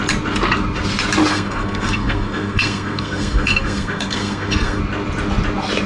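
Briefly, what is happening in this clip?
Metal spoons clinking and scraping irregularly against ceramic bowls and plates during a meal, over a steady low hum.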